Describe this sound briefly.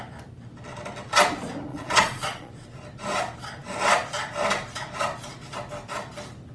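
A hand tool scraping wood in a series of short strokes at an uneven pace.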